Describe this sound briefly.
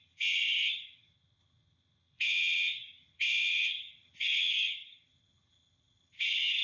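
Fire alarm horn sounding the temporal-3 evacuation pattern after a manual pull station is pulled.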